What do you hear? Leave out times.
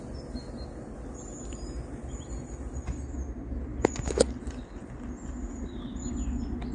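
A carp rod being cast.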